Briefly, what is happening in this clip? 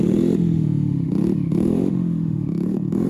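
Small motorcycle engine revved up and down over and over.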